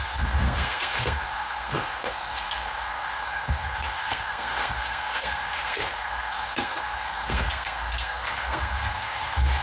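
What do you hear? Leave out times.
Egg-coated toast frying in a nonstick pan: a steady, fairly faint sizzle with scattered small crackles and pops.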